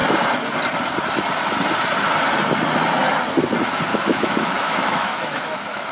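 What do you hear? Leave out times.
Snowplow truck working through deep snow.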